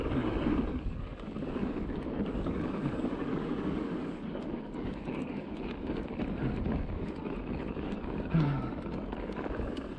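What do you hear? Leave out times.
Mountain bike ridden at speed down a dirt trail: continuous tyre and trail noise from the bike rolling over the ground, swelling and easing with the terrain, mixed with wind rushing over the microphone.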